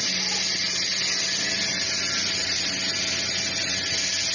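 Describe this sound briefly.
MJ500 horizontal band sawmill running, its band blade cutting lengthwise through a log: a steady hiss of sawing over a low, even machine hum.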